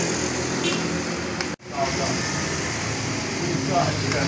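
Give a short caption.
Indistinct background voices mixed with passing street traffic.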